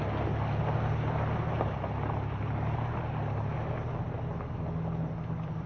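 SUV engine running as the vehicle drives away on a dirt road, a low steady hum that slowly fades.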